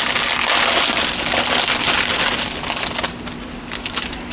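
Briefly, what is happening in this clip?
Thin plastic bags crinkling and rustling as hands open and handle a bundle of small bagged diamond-painting drills, over a faint steady hum.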